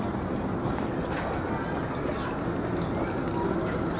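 Water running steadily from the spout into a shrine's stone purification basin (temizuya).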